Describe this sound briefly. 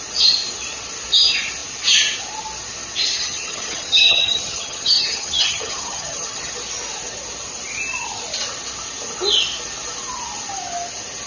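Pet parrots chirping and calling in a string of short, sharp calls, about a dozen in all, with a few falling whistles, over the steady hiss of a running shower.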